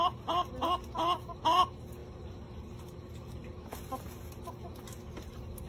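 Hens clucking while pecking at spent brewing grain: a quick, regular run of clucks, about three a second, that stops about one and a half seconds in. After that only a few faint ticks remain.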